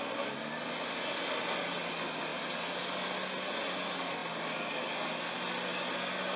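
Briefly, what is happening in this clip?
Caterpillar D6T crawler dozer's diesel engine working under load as it pushes mud, its pitch rising and falling with the throttle, over a steady rushing hiss.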